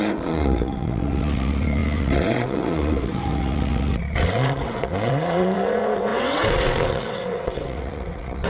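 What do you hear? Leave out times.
BMW M2's turbocharged inline-six running through a freshly fitted titanium Akrapovic Evolution exhaust.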